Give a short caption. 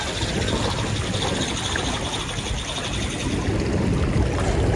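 Sea water sloshing and lapping against concrete breakwater blocks, with wind buffeting the microphone.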